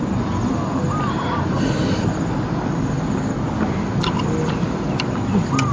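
A person eating cooked snails: a short sucking slurp about two seconds in and a few light clicks, over a thin steady high insect buzz.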